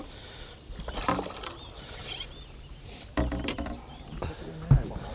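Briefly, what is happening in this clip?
Scattered knocks, bumps and rustles of gear being handled aboard a small fishing boat.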